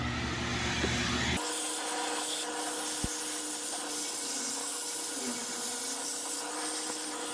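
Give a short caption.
Shop vacuum running, sucking dirt out from under the removed intake of a 6.0 LS V8, a steady motor whine and airy hiss whose pitch dips and wavers as the nozzle meets debris.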